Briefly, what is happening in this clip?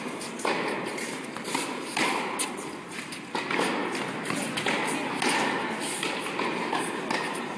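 Tennis balls being struck with racquets in a baseline rally on an indoor court.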